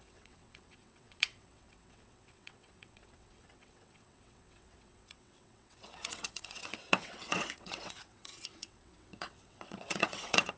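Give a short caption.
A Vivitar 2800 flash being pulled apart by hand: its plastic housing and circuit boards give scattered clicks, cracks and rattles.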